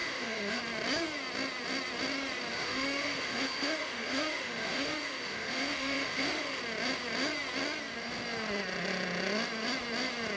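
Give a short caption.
Nitro RC car's small two-stroke glow-fuel engine running, revved up and down over and over by blips of the throttle.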